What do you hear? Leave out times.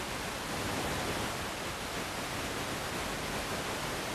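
Steady loud hiss of radio static on the analog FPV video link's audio channel, with a faint low hum underneath. The signal is weak at long range.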